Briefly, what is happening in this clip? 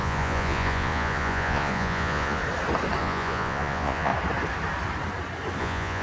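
Steady road traffic noise from passing vehicles.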